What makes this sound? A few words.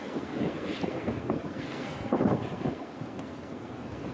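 wind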